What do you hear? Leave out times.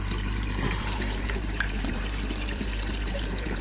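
Steady running and splashing water of a koi pond's circulation, over a constant low hum, with a few small sharp clicks.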